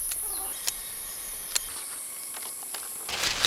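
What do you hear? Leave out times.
A steady high-pitched hiss with a few light clicks.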